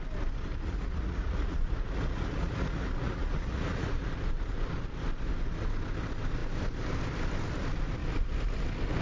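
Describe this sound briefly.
Tractor engines running steadily.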